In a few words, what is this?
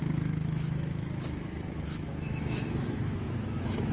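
cleaver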